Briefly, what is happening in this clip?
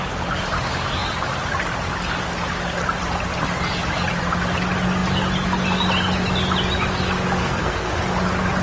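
A small forest brook flowing and trickling steadily, with faint high chirps now and then.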